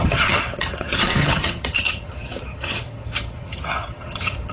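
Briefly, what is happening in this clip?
Close-miked eating sounds: king crab legs being pulled apart and the meat sucked out and chewed, a run of short clicks, crackles and wet mouth sounds.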